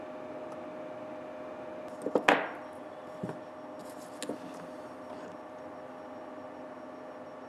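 Metal pliers and a soldering iron set down on a workbench: a quick clatter of knocks about two seconds in, the loudest with a short metallic ring, then two lighter knocks a second apart. Under it a steady hum with a level tone from the workshop's heating furnace.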